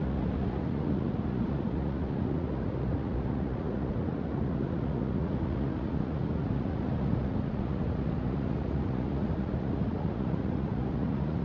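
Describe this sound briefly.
Steady noise of ocean surf breaking on a sandy beach, mixed with wind buffeting the microphone, with an unbroken rumble and no distinct events.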